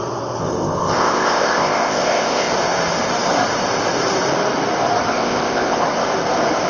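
Swimmers' arm strokes and kicks splashing in a backstroke race, a steady rush of water noise; it sounds dulled for about the first second.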